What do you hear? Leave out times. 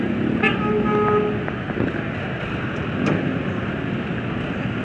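Steady noise of congested road traffic.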